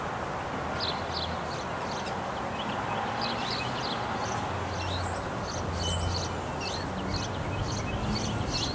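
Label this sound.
diesel locomotive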